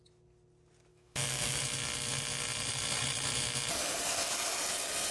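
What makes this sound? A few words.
TIG welder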